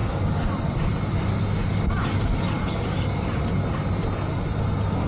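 Steady, high-pitched chorus of night insects, with one faint tap about two seconds in.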